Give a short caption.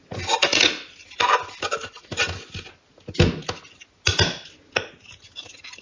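Steel nails being pushed through holes in 3D-printed plastic parts: short scraping and clicking of metal against plastic as the parts are handled, in scattered bursts with gaps between.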